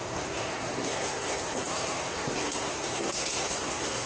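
Footsteps on a hard floor in a large, echoing room, a few sharp heel clicks a second, loudest near the end as the walker passes close.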